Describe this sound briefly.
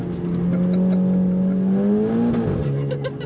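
Turbocharged Audi S3 TFSI four-cylinder engine in a modified VW Caddy, heard from inside the cabin, accelerating along the track.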